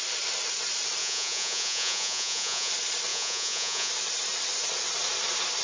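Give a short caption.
Small 40-amp air plasma cutter cutting through 3 mm steel plate at its maximum 40-amp setting: a steady hiss of the arc and air jet that starts at once and holds unbroken, the sign of a fast, clean cut.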